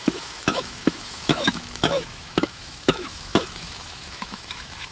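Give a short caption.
Minced garlic and chilli sizzling in oil in a metal wok as they are stirred, with a metal ladle repeatedly clicking and scraping against the pan. The sizzle grows gradually fainter.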